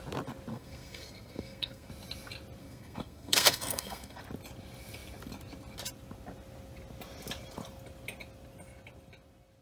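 A metal fork scraping and clinking in a foil-lined baking pan as it picks at cheese-covered wings, with a louder clatter about three and a half seconds in.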